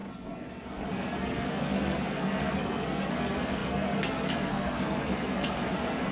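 Room air-conditioning unit switched on: a click, then its fan spins up over about a second and settles into a steady rush with a low hum. A few faint clicks come midway.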